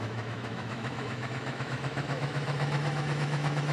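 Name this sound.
tractor engine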